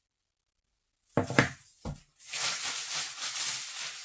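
Groceries being handled on a table: two knocks as items are set down about one and a half seconds in, then about two seconds of rustling packaging.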